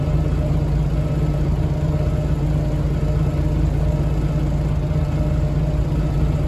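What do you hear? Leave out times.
Scania L94UB city bus's DC9 five-cylinder diesel idling steadily, heard from inside the passenger cabin while the bus stands still.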